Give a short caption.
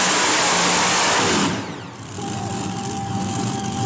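Modified pulling tractor with several supercharged engines wound up from a low run to full throttle.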